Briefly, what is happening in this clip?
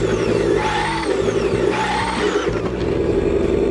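Tamiya Unimog 425 RC truck on a CC-01 chassis.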